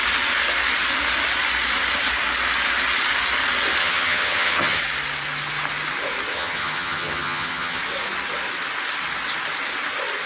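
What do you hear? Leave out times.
Japchae noodles and vegetables frying in an electric skillet as they are tossed with wooden chopsticks: a steady hiss, broken now and then by sharp clicks of the chopsticks against the pan.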